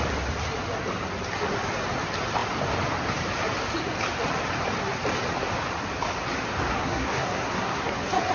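Swimming-pool water noise: a steady rushing hiss with scattered faint clicks and splashes.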